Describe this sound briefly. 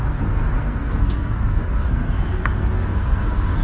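City street traffic: a car passes close.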